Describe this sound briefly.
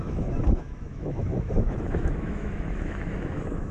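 Supercycle fat-tire mountain bike riding fast down a dirt singletrack: tyre rumble and the bike rattling over bumps, with wind buffeting the microphone.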